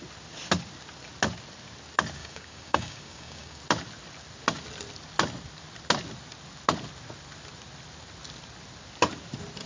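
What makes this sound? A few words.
wood striking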